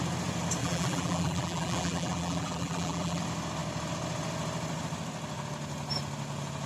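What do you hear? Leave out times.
Sonalika tractor's diesel engine running steadily while its hydraulic lift tips the loaded trailer bed.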